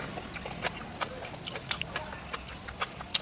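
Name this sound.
clicks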